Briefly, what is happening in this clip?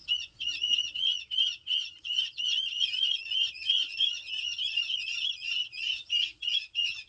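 A brood of ring-necked pheasant chicks and guinea fowl keets peeping.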